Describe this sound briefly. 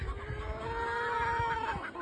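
Many gamefowl roosters crowing and clucking at once, their calls overlapping.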